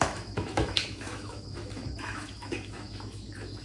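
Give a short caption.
A few sharp clicks of metal forks against ceramic plates while eating noodles.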